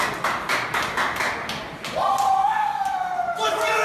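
Sharp clacks of football cleats on concrete mixed with claps, about four a second. About two seconds in, a long drawn-out shout begins and slowly sinks in pitch, with a second shout joining near the end.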